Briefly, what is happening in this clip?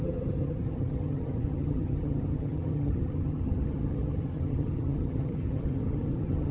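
Airbus A320's jet engines at takeoff thrust, heard from inside the cabin.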